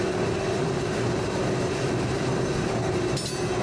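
Liberty ship's triple-expansion reciprocating steam engine running, filling the engine room with a loud, steady mechanical din and a steady hum. About three and a half seconds in, a brief metallic ring comes from the engine order telegraph as its handle is worked.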